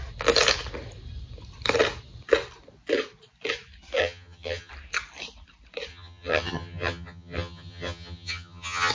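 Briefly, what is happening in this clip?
Close-up chewing and biting of crisp fried battered food, tempura and egg-coated fried zucchini: a dense run of sharp crunches.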